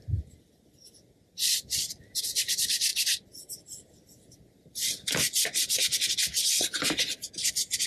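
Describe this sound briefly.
Ink brush bristles dragged and scratched across paper in quick strokes, a dry rubbing hiss. It comes in groups.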